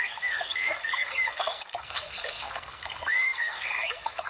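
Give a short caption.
A shallow stream running and trickling over stones, with small birds chirping in short, quick calls.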